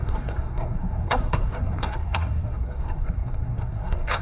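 Oil drain plug being worked loose by hand from a steel oil pan: a handful of short light clicks and taps over a steady low hum.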